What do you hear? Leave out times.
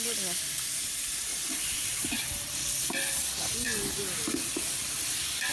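Raw chicken pieces going into hot oil and fried masala in an aluminium pot.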